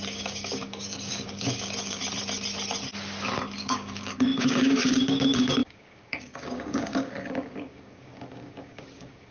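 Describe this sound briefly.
Cooking sounds from a stainless-steel pot: a utensil stirring and scraping, with sharp clinks of metal against the pot.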